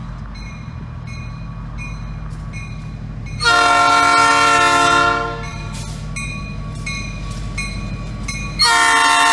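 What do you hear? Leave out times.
Diesel locomotive horn blowing the grade-crossing signal, long, long, short, long, over the low rumble of the engine and a ringing crossing bell. After the last blast the locomotive passes and the tank cars roll by with a steady rumble and wheel clicks.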